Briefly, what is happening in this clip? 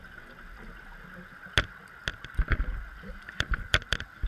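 Scuba diver's regulator breathing underwater.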